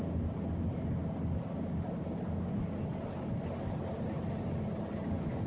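Volvo B7TL double-decker bus heard from inside the passenger saloon while under way: its Volvo D7C six-cylinder diesel running with the engine cooling fans giving a loud, steady drone.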